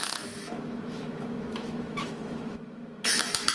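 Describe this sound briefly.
Gas-shielded MIG welding arc of a Deca Decastar 150E welder, running with a steady, dense crackle as a bead is laid on steel.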